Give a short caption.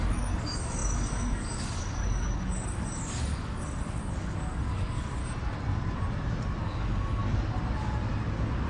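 Steady city street traffic noise, a continuous rumble of passing cars and engines.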